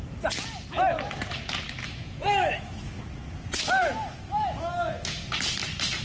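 Wooden kung fu staffs swung fast through the air, giving repeated whooshes whose pitch rises and falls with each stroke, mixed with a few sharp wooden clacks.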